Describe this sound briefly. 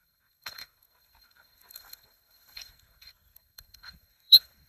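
A dog whimpering and panting.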